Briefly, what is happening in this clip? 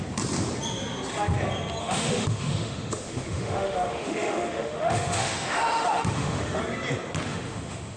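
Basketball bouncing on a hardwood gym floor in irregular knocks as players run a drill, with voices talking in the background of a large gym.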